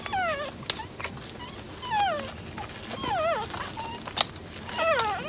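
Two-day-old mini Aussiedoodle puppy whimpering as it is handled: about four short, faint squeaky cries, each sliding down in pitch.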